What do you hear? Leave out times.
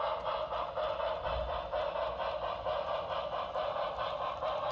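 HO-scale model train running past: the Broadway Limited Imports Commodore Vanderbilt 4-6-4 Hudson's Paragon 4 sound system plays a fast, even steam chuff through its small speaker, over the coaches' wheels rolling on the track.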